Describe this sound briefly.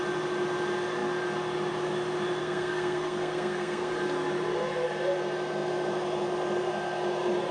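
Electric stand mixer running steadily at medium-high speed, about 7, whipping a marshmallow filling of gelatin and hot sugar syrup.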